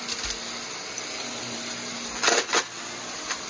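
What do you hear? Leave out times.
Corded stick vacuum cleaner running over carpet, a steady motor and air rush.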